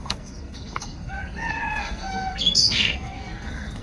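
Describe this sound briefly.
A flock of house crows feeding together: scattered harsh caws.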